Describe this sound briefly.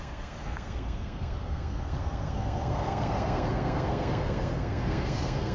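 A passenger train hauled by an EP20 electric locomotive passing close at speed.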